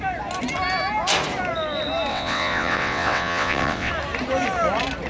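Many voices of football spectators shouting and cheering at once during a youth football play. A sharp crack about a second in, then a short steady whistle blast about one and a half seconds in, typical of a referee's whistle ending the play.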